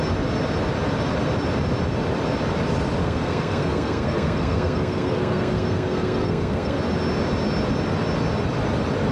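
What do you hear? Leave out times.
Steady, unchanging engine drone with a rushing noise behind it.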